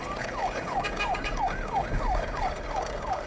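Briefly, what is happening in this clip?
Emergency-vehicle siren.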